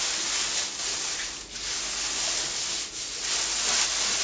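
Thin plastic shopping bag rustling and crinkling as it is pulled out of a paint roller tray that it lined and bunched up by hand, starting suddenly and going on with two brief pauses.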